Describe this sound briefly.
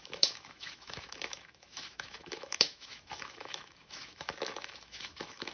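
Thick white slime squeezed, kneaded and stretched by hand, giving a dense, irregular run of small sticky crackles and pops that come in clusters with short lulls.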